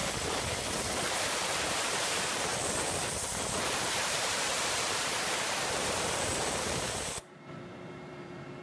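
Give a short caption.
Waterjet cutter's high-pressure jet cutting through metal plate: a loud, steady hissing rush.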